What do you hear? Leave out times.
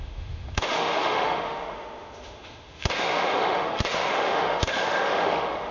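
Canik TP9SFx 9mm pistol firing about nine shots.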